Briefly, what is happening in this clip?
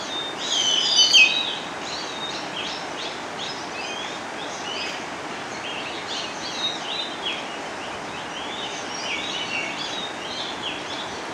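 Many birds chirping and calling in quick short notes.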